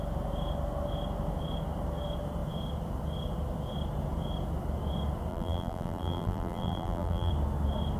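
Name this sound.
cricket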